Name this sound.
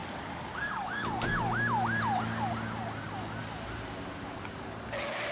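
siren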